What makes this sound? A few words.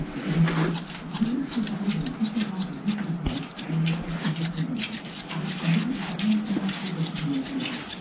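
scissors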